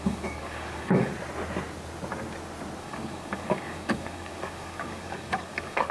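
Plastic electrical connectors being worked loose and unplugged from a car's ignition coil: a string of sharp plastic clicks and small rattles, the loudest about half a second in and another near the end.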